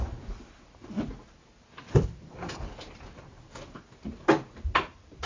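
Scattered light knocks and clatters of someone moving about a small room and handling things, with a sharper knock about two seconds in and two more near the end.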